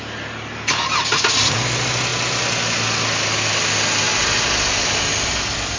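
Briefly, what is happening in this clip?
Jeep Wrangler JK's 3.6-litre Pentastar V6 idling steadily with the hood open, sounding smooth.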